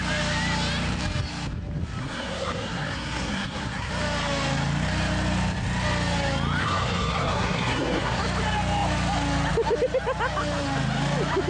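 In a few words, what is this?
lawnmower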